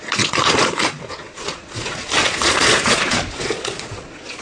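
Plastic packaging bag crinkling and rustling in irregular spurts as a child's hands pull it open and rummage inside.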